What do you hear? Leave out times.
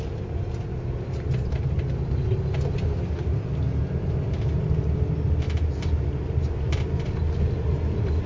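Bus engine and road rumble heard inside the cabin on a mountain road, steady and low, with light rattles and clicks throughout.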